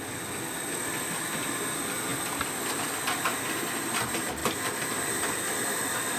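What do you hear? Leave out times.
Hornby P2 OO-gauge model steam locomotive running along the track hauling coaches on its replacement motor: a steady whirr with a thin high whine and a few scattered clicks, growing a little louder as it comes by.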